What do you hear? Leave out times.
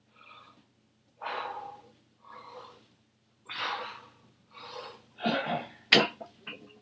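A deadlifter's quick, forceful bracing breaths over the barbell before the pull, growing louder and closer together.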